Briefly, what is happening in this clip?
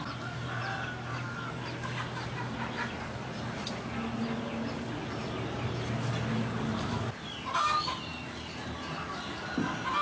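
Chickens clucking in a run of short repeated calls.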